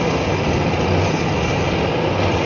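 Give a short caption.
Iseki HC80P rice combine harvester's engine running steadily under load as the tracked machine labours through deep mud, with a steady higher whine over the engine note.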